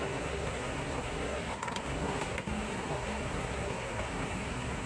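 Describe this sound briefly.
Kobelco 200-class crawler excavator's diesel engine running steadily as the machine travels on its steel tracks, with a continuous rumble and rattle of the tracks.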